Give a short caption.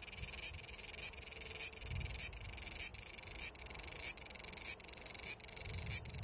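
Cicadas singing.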